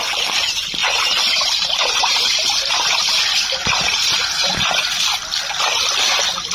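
Water trickling and splashing unevenly around a pointer dog that is being cooled off in water.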